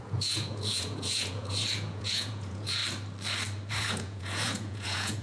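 Mercur Progress 500 adjustable safety razor with a Mercur Platinum blade scraping stubble through shaving lather. It makes short, faint rasping strokes, about two a second, starting about half a second in.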